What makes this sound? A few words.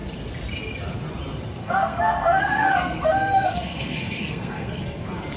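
rooster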